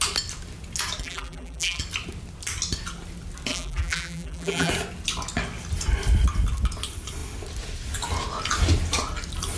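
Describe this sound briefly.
Close-miked wet mouth sounds: licking, lip smacking and tongue clicks as the mouth works at a clear plastic cup, a dense, uneven run of small moist clicks and smacks.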